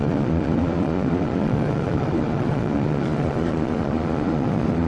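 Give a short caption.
Steady road noise inside a moving car's cabin.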